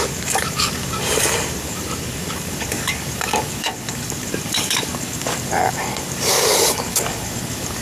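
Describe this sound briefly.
Two people eating from metal plates and bowls: sharp clicks and clinks of utensils against the dishes, with a few short slurping and chewing noises over a steady low hum.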